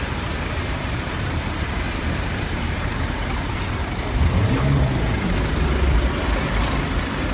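Low, steady rumble of a running car engine, swelling louder for a couple of seconds about halfway through.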